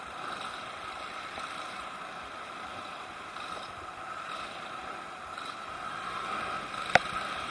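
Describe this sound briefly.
Steady traffic noise beneath a freeway overpass.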